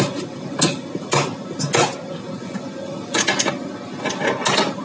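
Small metal toggle switches on a prop bomb case being flipped by hand: four sharp clicks about half a second apart, then a few quicker clicks near the end.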